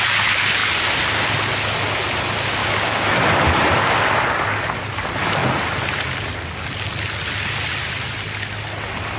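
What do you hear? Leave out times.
Small waves breaking and washing up a stony beach.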